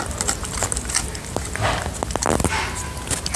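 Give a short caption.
A cat eating from a foil food tray: irregular small clicks and smacks of chewing and licking.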